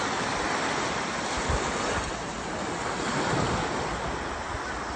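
Sea waves washing on a rocky shore, a steady rushing surf, with wind gusting on the microphone now and then.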